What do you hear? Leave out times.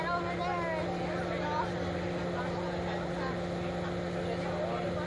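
A school bus's engine running with a steady drone, heard from inside the bus under continual indistinct chatter of passengers.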